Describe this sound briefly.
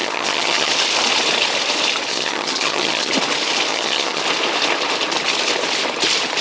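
Fat 4-inch tires of an electric bike rolling downhill over a wet gravel and dirt trail: a steady gritty rush with a constant stream of small crunches and crackles.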